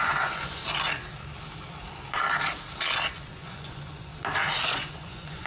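Ladle stirring and scraping a thick almond-sugar burfi mixture against a pan as it is roasted in ghee: about six separate scraping strokes with quiet gaps between, a few of them ending in a sharp click of the ladle on the pan.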